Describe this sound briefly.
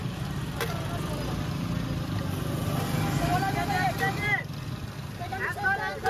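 Street noise.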